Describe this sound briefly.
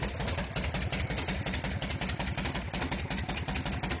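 1979 Harley-Davidson Shovelhead's air-cooled V-twin engine idling steadily, a loud, even train of exhaust pulses.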